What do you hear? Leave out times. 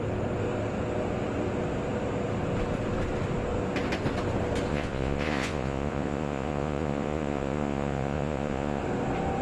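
Cabin noise inside a KAMAZ-6282 electric bus on the move.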